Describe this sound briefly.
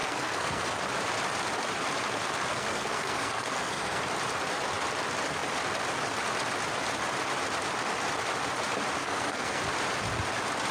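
Steady rain falling, a dense even hiss throughout, with a few dull low thumps here and there.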